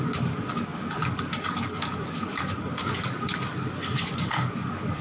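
Computer keyboard typing: irregular key clicks, with one louder click about four and a half seconds in, over a faint steady tone.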